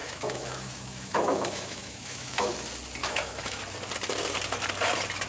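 Steady sizzle of meat cooking on a gas grill, with several short clacks and crinkles from metal tongs and aluminium foil as grilled sausages are moved into a foil tray.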